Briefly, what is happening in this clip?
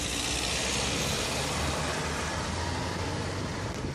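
Wind rushing over the microphone of a camera mounted on a moving road bike, a steady rumble, mixed with passing road traffic.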